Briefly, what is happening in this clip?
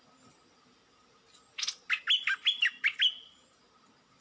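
Bulbuls singing at each other.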